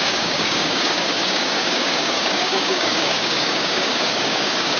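Heavy hail mixed with rain pelting a wet street and brick paving: a dense, steady hiss of countless small impacts.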